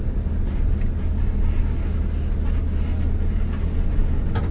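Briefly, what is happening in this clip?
An old bus's engine running with a heavy low rumble.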